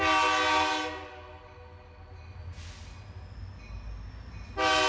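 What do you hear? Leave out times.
EMD SD40-2 diesel locomotives approaching and passing close, the lead unit's air horn sounding five blasts.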